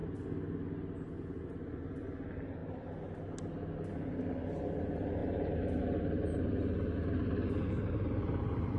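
Helicopter flying nearby: a steady drone of rotor and engine, growing somewhat louder past the middle.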